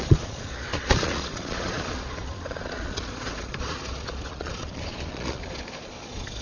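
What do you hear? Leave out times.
Plastic trash bags rustling and crinkling as gloved hands push and pull through them.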